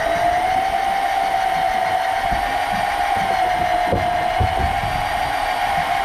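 Electric deep-drop fishing reel's motor whining steadily at one slightly wavering pitch as it winds a line loaded with fish up from the bottom. A couple of low knocks about four seconds in.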